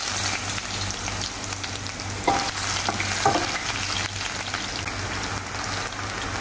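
Julienned ginger sizzling steadily in hot oil in a stainless steel pot as it is stirred, with two short knocks about two and a half and three and a half seconds in.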